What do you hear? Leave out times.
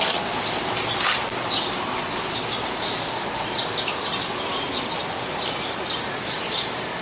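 Steady high-pitched insect chorus outdoors, with a few scattered sharp clicks.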